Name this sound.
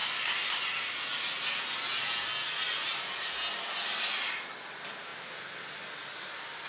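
hand tool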